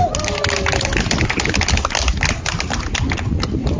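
Scattered hand clapping from a small audience: a run of sharp, uneven claps, several a second, thinning out towards the end.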